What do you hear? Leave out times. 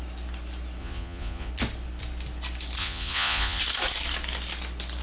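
Foil trading-card pack wrapper being torn open and crinkled by hand.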